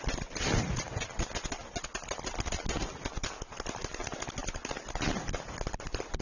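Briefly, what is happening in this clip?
Fireworks display.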